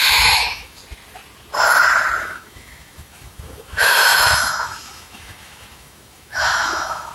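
A woman taking four slow, deep, audible breaths a couple of seconds apart as she stands upright recovering between yoga backbends.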